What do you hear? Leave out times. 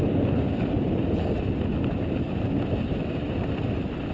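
Wind buffeting the microphone and the tyres of an Ibis Mojo mountain bike rolling over a dry dirt trail on a descent.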